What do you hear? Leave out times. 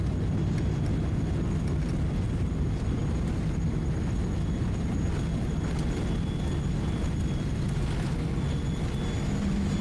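Steady, loud low roar of an airliner cabin, engines and airflow heard from inside, during the final approach to landing.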